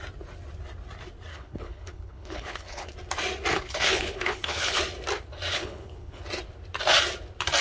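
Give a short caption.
A kitten scratching and digging in stick-shaped pellet cat litter to bury after using the litter box.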